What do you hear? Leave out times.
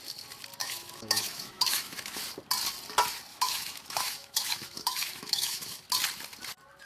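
A metal spoon stirs peeled salak fruit coated in sugar and rock salt in a stainless steel bowl, clinking and scraping against the bowl over and over.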